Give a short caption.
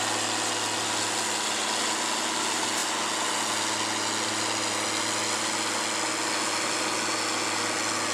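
John Deere 4230's turbocharged six-cylinder diesel engine running hard under full load, pulling a weight-transfer sled. The engine note holds loud and steady, with only small shifts in pitch.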